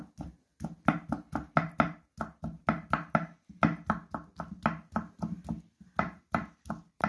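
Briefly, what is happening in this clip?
A kitchen knife chopping thin sheets of boiled dough into fine strips on a wooden cutting board.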